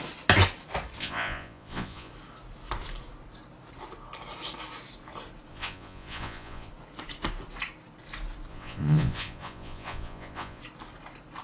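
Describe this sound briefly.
Chopsticks clicking and scraping against plastic takeout trays during eating, with light chewing.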